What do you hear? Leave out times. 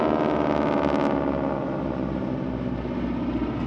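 Three Harvard trainers' Pratt & Whitney R-1340 radial engines and propellers droning in a formation flypast.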